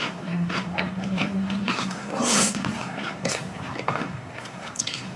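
Spicy carbonara noodles being slurped and chewed close to the microphone: small wet clicks of chewing and a few breathy slurps, the loudest about two and a half seconds in.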